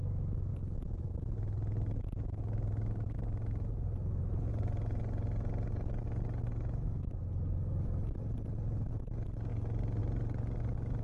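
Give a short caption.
Royal Enfield Classic 350's single-cylinder engine running steadily under load as the motorcycle climbs, its note shifting slightly now and then.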